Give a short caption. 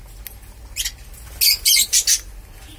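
Caged cockatiels chirping and squawking.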